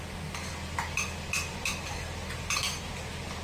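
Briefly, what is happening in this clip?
Metal spoon clinking against a ceramic bowl while stirring a thick soy-sauce dipping sauce.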